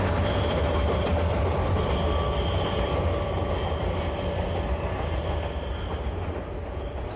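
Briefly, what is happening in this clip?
JR West KuMoYa 443 electric inspection car, a two-car electric train set, running past on the rails.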